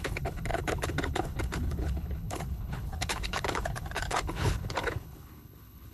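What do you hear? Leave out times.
Overlock serger running at speed, stitching and trimming the edge of the fabric with its cutter.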